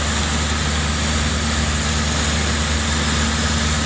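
Cessna 152's four-cylinder Lycoming O-235 engine and propeller running steadily in flight, heard from inside the cockpit as a deep, even hum over a rush of air.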